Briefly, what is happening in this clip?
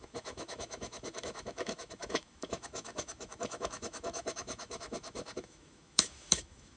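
A coin-shaped scratcher rubbing the silver coating off a paper scratch card in runs of fast scraping strokes, with short pauses between runs.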